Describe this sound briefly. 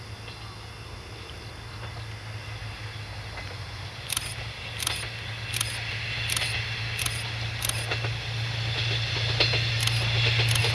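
Two-car KiHa 38 and KiHa 37 diesel railcar train approaching: a steady low engine drone that grows louder throughout as it nears.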